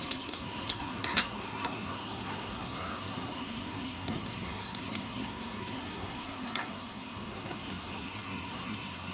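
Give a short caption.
Steady low hum of room noise, with a few soft clicks and rustles from hands handling a cardboard hand, paper straws and yarn. A few faint short tones come and go.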